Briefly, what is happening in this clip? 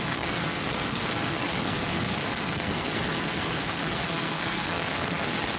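Multirotor drone's motors and propellers running steadily, heard close up on the drone's own camera microphone: a constant rushing noise with a whine that wavers slightly in pitch.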